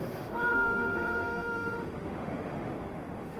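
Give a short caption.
Wind rushing over the microphone of a camera in paragliding flight, rising and falling in long waves, with a few short steady tones over it.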